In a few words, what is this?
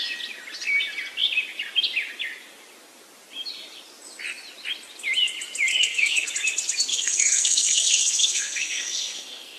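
birds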